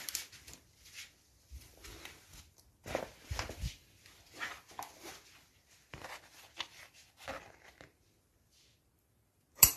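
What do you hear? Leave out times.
Scattered handling noise, rustles and light knocks.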